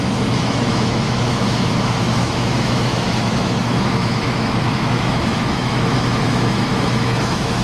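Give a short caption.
Jet engines of an Airbus A320neo idling as it taxis in.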